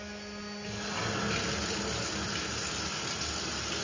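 Water rushing steadily out of a bare tub-spout pipe stub after a Delta single-handle shower valve is turned on; a faint steady hum comes first, and the full rush of water starts about a second in.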